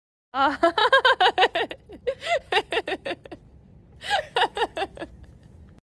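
A woman laughing in a quick run of high-pitched "ha-ha" pulses, then a second, shorter burst of laughter about four seconds in.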